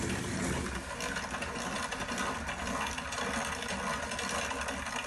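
3D-printed hand-crank generator being cranked: its plastic herringbone gears and magnet rotor whir steadily.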